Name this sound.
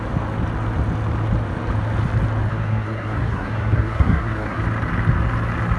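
ice resurfacer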